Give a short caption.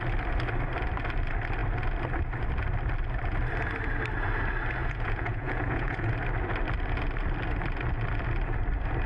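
Mountain bike riding fast down a rough dirt trail, picked up by a camera on the front fork: a steady rumble and rattle of the tyre and bike over the ground, with a constant clatter of small knocks.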